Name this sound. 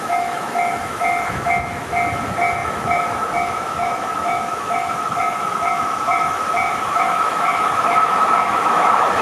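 level crossing bell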